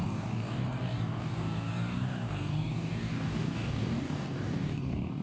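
ATV engine running steadily under load as the four-wheeler churns through deep mud.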